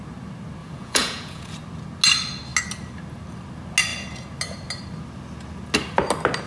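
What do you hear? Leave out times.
Glass food container clinking and knocking as it is handled and set down.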